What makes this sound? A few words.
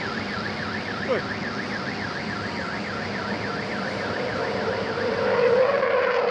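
siren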